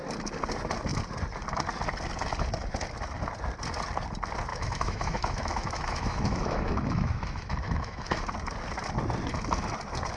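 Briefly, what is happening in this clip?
Mountain bike riding fast down a rough forest singletrack: tyres rumbling and crunching over dirt, stones and dry leaves, with many quick rattles and knocks from the bike, and wind buffeting the microphone.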